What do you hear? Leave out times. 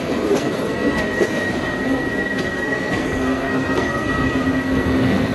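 Freight wagons of an engineering train rolling past, wheels clicking over rail joints.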